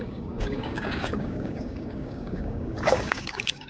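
Light water splashing and handling noise around a freshly caught rainbow trout held over the water, with a brief louder scuffle about three seconds in.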